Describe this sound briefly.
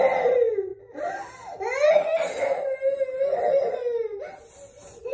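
A young girl crying hard: about five long, wavering wails with short breaks for breath, starting suddenly.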